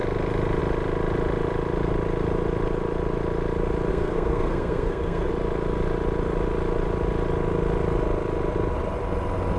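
Motorcycle engine running steadily while being ridden, with road and wind rush.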